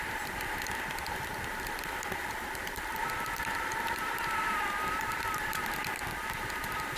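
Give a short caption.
Wind noise on the microphone of a tandem paraglider's boom-mounted action camera in flight: a steady rush with rapid light crackling, and a few sharp knocks.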